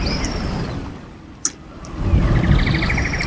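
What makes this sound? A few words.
mouse click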